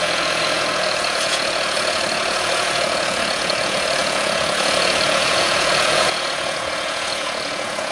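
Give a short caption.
John Deere tractor's diesel engine running steadily under load while pulling a plough through dry soil.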